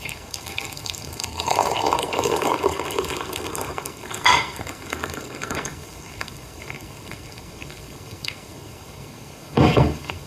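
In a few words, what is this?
kettle pour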